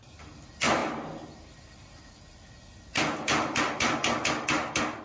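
Hammer blows on a length of rectangular sheet-metal duct, the metal ringing after each strike: one single blow about a second in with a long ringing decay, then a quick run of about a dozen blows, roughly five a second, from about three seconds in.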